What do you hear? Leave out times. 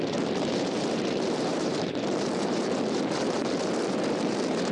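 Wind buffeting the camera microphone.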